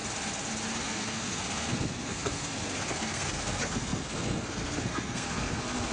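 Small open tourist road train running along a city street, its engine running and the carriages rattling and jolting, with a few knocks about two to four seconds in.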